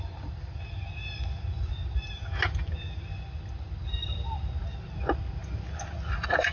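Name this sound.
peanut shells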